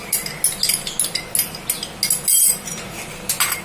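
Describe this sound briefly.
Steel spoon stirring tomato sauce in a metal kadai, with irregular clinks and scrapes of the spoon against the pan as cornflour slurry is stirred in.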